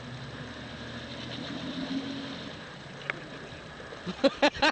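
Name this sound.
jeep engine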